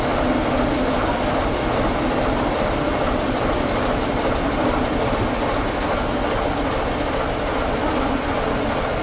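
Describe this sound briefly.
Diesel locomotive engine running steadily, with no change in speed or level.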